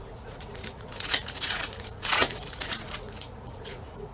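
Trading-card pack wrapper crinkling and tearing as it is ripped open, in a run of crackling bursts lasting about two seconds.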